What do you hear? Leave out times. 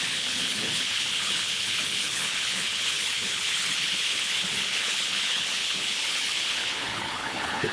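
Steam locomotive hissing loudly and steadily as escaping steam pours out around it while it moves off with its train.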